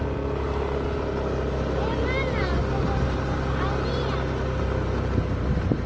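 Motorcycle engine running steadily at an even speed.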